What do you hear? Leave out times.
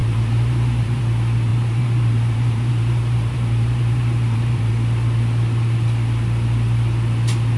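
A steady low hum with faint hiss under it, the background noise of the room or recording in a pause of speech.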